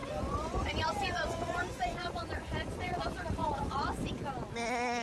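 People's voices exclaiming and laughing over a low rumble. Near the end comes one short, quavering high-pitched call.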